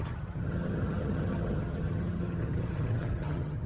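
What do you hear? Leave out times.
Vintage electric train running through an underground tunnel, heard from inside the driver's cab.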